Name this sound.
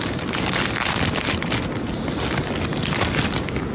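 plastic wrapper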